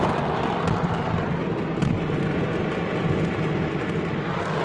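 A stockpile of fireworks exploding en masse: a dense, continuous crackle of many overlapping bangs and pops over a low rumble, with a sharper bang about two seconds in.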